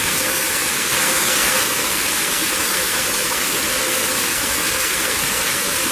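Steady, even rushing hiss with a faint steady hum under it, swelling slightly about a second in.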